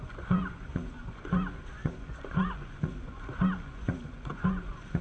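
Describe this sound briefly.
Dragon boat crew paddling in rhythm.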